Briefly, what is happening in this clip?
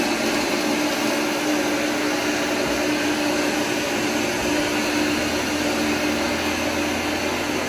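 Eufy RoboVac X8 robot vacuum running, a steady whir with a low hum from its twin suction motors as it sweeps up scattered cereal on a hardwood floor.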